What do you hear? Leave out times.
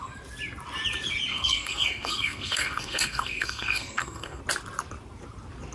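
Close-up chewing and lip-smacking of fried semolina puri dipped in curry, coming in bursts of wet mouth clicks and smacks.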